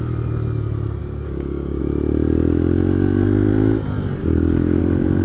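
Sinnis Apache 125 single-cylinder motorcycle engine pulling away and accelerating, its pitch rising gently for a couple of seconds, dipping briefly about four seconds in, then running on steadily.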